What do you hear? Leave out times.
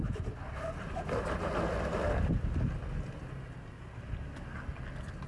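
Wind buffeting the microphone over the engine of a 2018 Toyota 4Runner TRD Off-Road crawling up a steep rock ledge.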